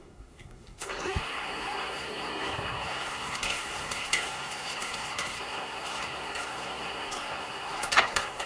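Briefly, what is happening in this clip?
Motorised 35mm film rewinder spinning a reel of film.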